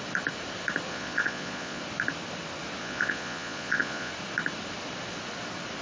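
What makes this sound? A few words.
computer mouse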